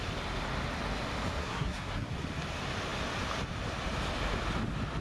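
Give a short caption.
Road traffic going by: a motorhome passes first.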